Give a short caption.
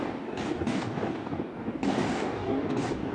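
Fireworks display: aerial shells bursting in rapid, overlapping succession, a dense unbroken barrage of bangs.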